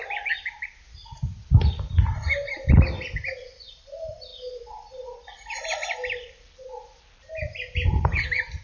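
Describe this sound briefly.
Goslings peeping in short, faint, repeated calls while feeding.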